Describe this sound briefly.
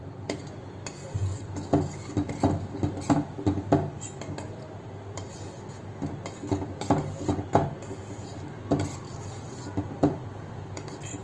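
A metal spoon stirring milk tea in a stainless steel pot, clinking and scraping against the pot's sides in irregular knocks over a steady low hiss.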